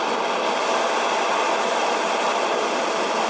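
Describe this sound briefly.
Propane torch burning with a steady hiss while it heats a thin steel tube and patch for silver soldering.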